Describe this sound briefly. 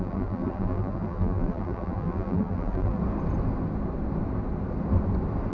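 Steady road noise heard from inside a moving vehicle's cabin: the engine running at cruising speed with a low hum, and tyres rolling on asphalt.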